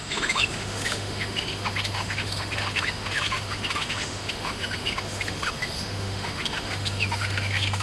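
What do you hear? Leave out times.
Stripe-throated bulbuls calling in scattered bursts of quick chirps, over a steady high insect whine and a low hum that comes and goes.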